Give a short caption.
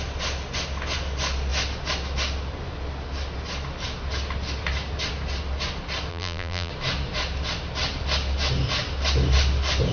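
Peeled potato being sliced on the slicing blade of a stainless steel box grater.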